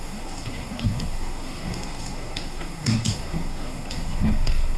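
Computer keyboard keys and mouse clicks tapping now and then, with the sharpest click a little past two and a half seconds in.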